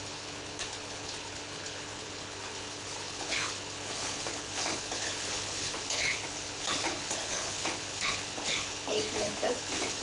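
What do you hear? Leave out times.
Chopped capsicum and spring onion sizzling in a hot non-stick kadai while being stir-fried, with a spatula scraping and knocking against the pan in several sharp clicks.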